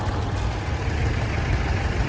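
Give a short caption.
Vintage tractor engines running steadily at low revs as the tractors drive slowly past, one after another.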